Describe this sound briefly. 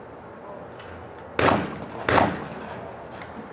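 12-gauge shotguns fired in skeet doubles.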